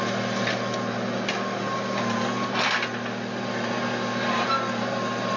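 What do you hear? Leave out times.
Sumitomo SH210 hydraulic excavator's diesel engine running steadily under load, with a faint steady whine and a few sharp clanks as the bucket and arm work.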